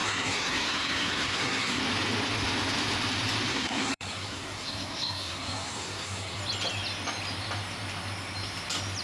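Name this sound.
steam locomotive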